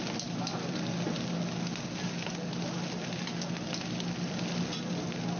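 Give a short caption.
Whole fish sizzling on a steel grill grate over glowing charcoal, with a few sharp pops and crackles from the fire over a steady low hum.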